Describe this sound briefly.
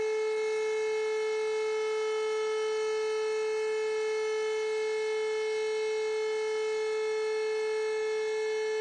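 MEZ H1/B2 rotary siren sounding the Czech fire alarm signal.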